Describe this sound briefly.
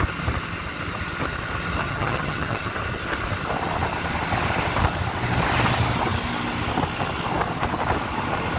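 Motorcycle riding along, its engine running under wind rushing over the microphone.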